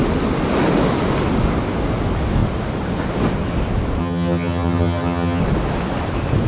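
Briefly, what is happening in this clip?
Surf washing onto the shore.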